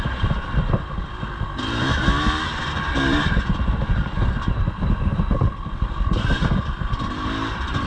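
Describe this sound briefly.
1983 Yamaha IT 250's two-stroke single-cylinder engine revving up and down constantly as the bike is ridden hard, with a steady clatter of knocks and rattles over it.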